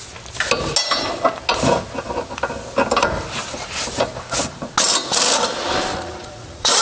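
Scattered metallic clinks, knocks and rattles of a socket extension and cordless driver being fitted to a subframe bolt, with a louder clattering burst near the end.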